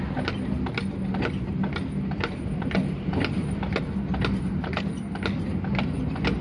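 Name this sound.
horse hooves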